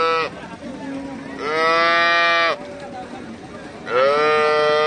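A young calf mooing in high, steady-pitched calls: the end of one call at the start, a second call of about a second, then a long call beginning about four seconds in.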